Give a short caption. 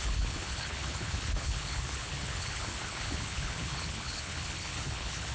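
Steady high-pitched chorus of insects in the grass.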